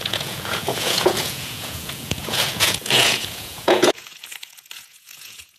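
Bubble wrap and plastic packaging crinkling and crackling as it is handled and unwrapped by hand, with many small sharp crackles. About three and a half seconds in, the sound cuts off abruptly and is followed by a faint, quiet stretch.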